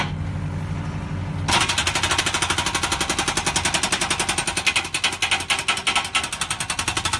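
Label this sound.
hydraulic breaker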